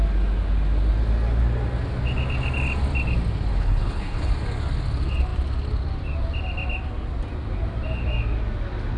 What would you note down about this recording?
In the road corner, Traffic sound, Whistle sound, Matsu Pilgrimage Procession